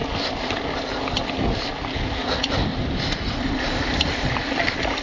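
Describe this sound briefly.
Wind buffeting the camera microphone with a steady low rumble, as a hardtail mountain bike (a BMC Twostroke AL 2) rides fast over a dirt trail. Many small clicks and rattles from the bike and trail are scattered through it.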